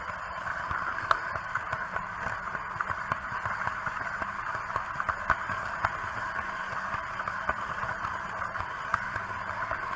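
Märklin H0 model train running along its track: a steady whirr of the small motor and wheels, with scattered sharp clicks from the track.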